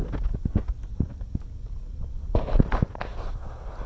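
A crow on a car's glass roof, heard from inside the cabin: a run of irregular taps and knocks from its feet and beak on the glass, bunched in the first second and again past the middle.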